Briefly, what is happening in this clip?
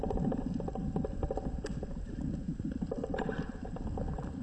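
Speargun fired underwater at a giant trevally.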